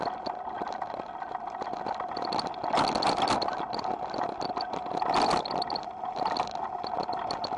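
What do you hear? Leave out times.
Loaded touring bicycle being ridden, its rear carrier and strapped-on bags rattling and jolting over rough pavement, over a steady hum of riding noise.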